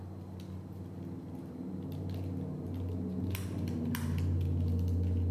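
A steady low hum with faint sustained tones that swell a little in the middle, broken by three sharp clicks: two about halfway through, half a second apart, and one near the end.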